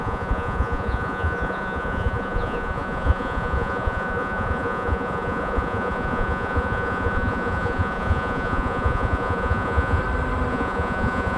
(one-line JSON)
{"title": "Heavy goods train 1meter away on the bridge, Vltavanů, Praha, Czechia - Heavy goods train 1meter away on the bridge", "date": "2022-06-14 13:11:00", "description": "The footpath on this bridge runs only a meter from the rail track, so passing trains feel extremely close. This one isn't moving so fast, but the vibrations in the bridge structure underfoot are still noticeable.", "latitude": "50.03", "longitude": "14.40", "altitude": "194", "timezone": "Europe/Prague"}